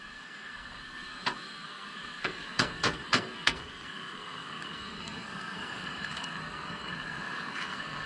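Eggs being tapped and cracked on the rim of an aluminium egg-poacher pan on a gas camp stove: about six sharp taps between one and three and a half seconds in. Under them is a steady hiss from the lit burner and steaming pan, which grows slightly louder.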